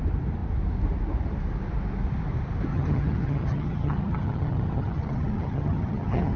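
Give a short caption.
Steady low rumble of city road traffic.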